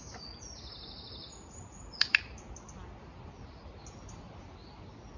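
A songbird sings short warbling phrases in the background, and about two seconds in there is a sharp double click, two clicks a split second apart.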